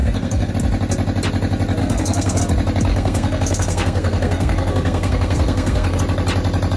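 An engine running steadily with a fast, even low thumping beat and a few sharp clicks.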